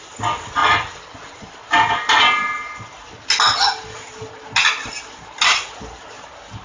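Metal spatula and spoon scraping and clinking against a steel wok and a bowl of chili paste during stir-frying. A few ringing scrapes come first, then three sharp clinks about a second apart.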